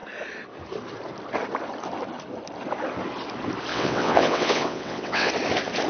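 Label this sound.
wind and water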